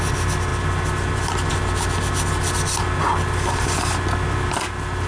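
Hands rubbing and handling a folded paper dollar bill: soft rustling with a few sharp crackles, the strongest about four and a half seconds in, over a steady low hum.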